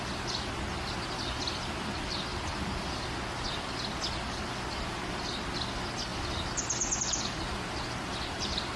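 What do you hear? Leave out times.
Small birds chirping repeatedly over steady background noise.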